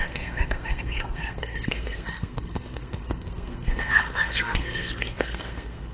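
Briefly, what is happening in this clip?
Close-up whispering with soft clicks and taps from a fragrance bottle being handled.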